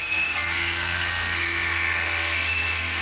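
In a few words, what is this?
angle grinder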